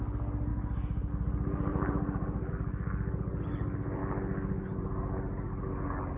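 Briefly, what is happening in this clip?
Bell 206 JetRanger helicopter flying over, its rotor giving a rapid, even beat over a steady engine hum.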